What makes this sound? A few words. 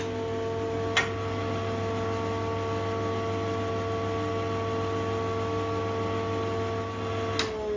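jointer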